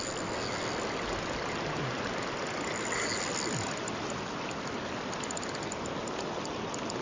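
River water rushing steadily, with faint light clicks in the second half.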